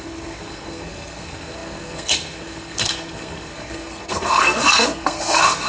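A spatula scraping and swirling cooking oil around a nonstick wok: a rough, irregular rubbing that starts about four seconds in and keeps going. Two sharp clicks come shortly before it.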